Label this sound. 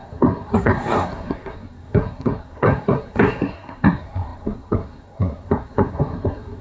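knife chopping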